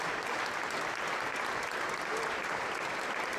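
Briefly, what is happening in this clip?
Concert audience applauding: dense, steady clapping.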